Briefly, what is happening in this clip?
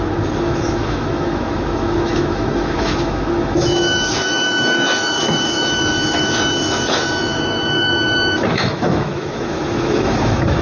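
Train interior running noise, a steady hum.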